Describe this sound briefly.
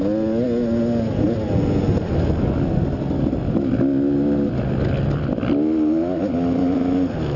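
KTM dual-sport motorcycle engine heard from on board, first running steadily at speed under a heavy rush of wind noise.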